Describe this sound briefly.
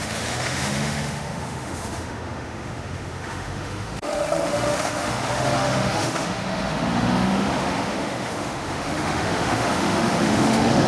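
Scania diesel tractor units driving past one after another. Their engines rise in pitch again and again as they accelerate away, and the level swells and fades as each truck passes.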